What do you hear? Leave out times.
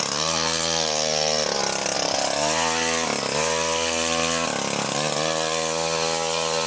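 Small grass-cutter (brush-cutter) engine powering a homemade motorized bicycle, running under load as it is ridden. Its pitch dips and climbs back up several times as the engine speed falls and rises.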